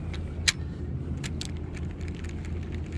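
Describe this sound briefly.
Steady low engine hum.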